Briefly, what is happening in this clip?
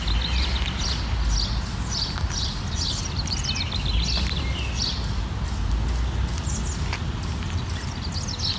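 Small songbirds chirping and trilling on and off, in short repeated phrases, over a low steady rumble.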